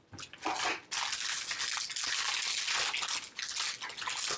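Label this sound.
card pack wrapper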